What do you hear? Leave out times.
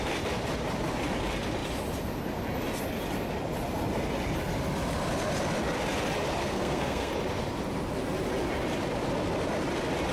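Freight train cars rolling steadily past at close range: a continuous rumble of steel wheels on the rails with clickety-clack as the trucks cross the rail joints.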